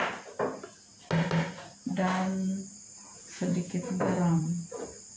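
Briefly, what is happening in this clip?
Crickets chirping in a steady high chorus throughout.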